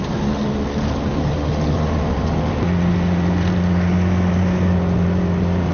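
Vehicle engine heard from inside the cab, running under load along the road. Its note wavers at first. A little before halfway it settles into a steady, louder hum.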